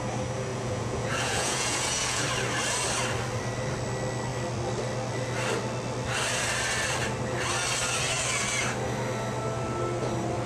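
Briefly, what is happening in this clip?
Electric drive motors and gearboxes of a Bruder Caterpillar toy bulldozer converted to radio control, whirring in repeated short runs as it drives, over a steady low hum.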